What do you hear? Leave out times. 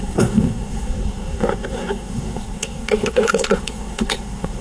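A metal stirring rod clinking and tapping against the inside of a glass beaker as sodium hydroxide is stirred into water to dissolve.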